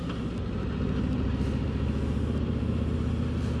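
2024 Harley-Davidson Road Glide's stock Milwaukee-Eight 117 V-twin running steadily under way, a low exhaust rumble with a slight change in note about half a second in.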